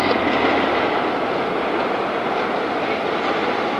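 Mohawk, Adirondack & Northern diesel locomotive running as it rolls past, a steady engine noise.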